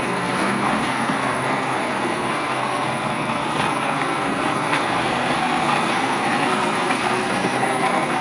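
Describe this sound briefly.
Truck engines running steadily.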